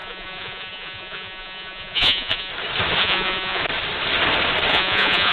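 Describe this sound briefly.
Earthquake shaking picked up by a security camera's microphone.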